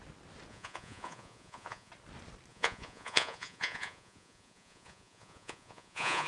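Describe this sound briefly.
Metal tools clanking and clicking against the drive shaft.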